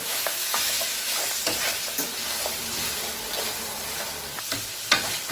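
Wooden spatula stirring mutton pieces frying in butter in a nonstick pan, over a steady sizzle, with scattered light scrapes and taps of the spatula on the pan and a sharper tap about five seconds in.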